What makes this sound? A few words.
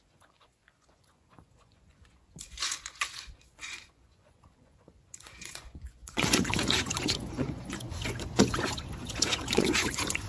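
water splashing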